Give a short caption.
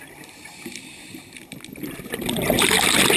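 Scuba exhaust bubbles rushing and gurgling past the mask and camera.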